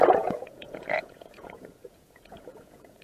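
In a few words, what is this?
water splash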